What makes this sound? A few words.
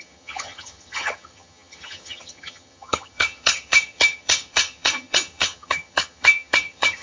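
water splashing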